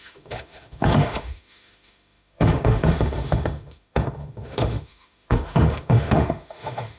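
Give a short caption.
A Milwaukee ProPEX expansion head being threaded onto an M12 FUEL expansion tool and the tool handled in its moulded plastic case.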